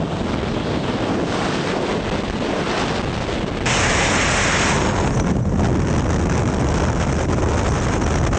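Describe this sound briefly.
Freefall wind rushing hard over a hand-held action camera's microphone during a tandem skydive: a loud, steady roar of air.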